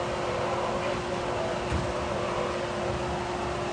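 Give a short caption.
Workshop dust collector running, pulling air through a flexible dust collection hose used as a hand vacuum: a steady rush of air with a constant hum.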